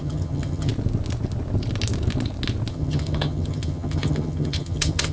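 Wood logs burning in a fireplace: a steady low rush of flame with scattered sharp crackles and pops, several coming close together in the middle and near the end.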